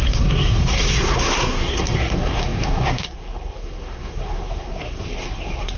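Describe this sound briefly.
A hand squishing and mixing rice with dal on a plate: soft wet sounds with small clicks.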